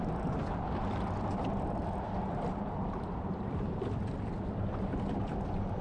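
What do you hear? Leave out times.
Boat motor running steadily at an even pitch, with a continuous low rumble under it.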